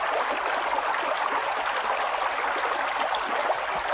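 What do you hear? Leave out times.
A river running.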